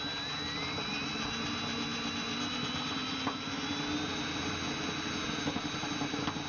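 Power drill running steadily with a 5/16-inch bit, enlarging a pilot hole through the pickup's bed floor. Its whine climbs in pitch over the first few seconds, then holds steady.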